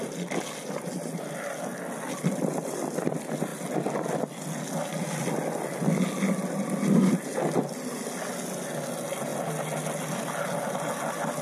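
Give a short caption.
Garden hose spraying a jet of water onto a chrome truck wheel and tyre, rinsing off foamed wheel cleaner, with water splashing down onto gravel.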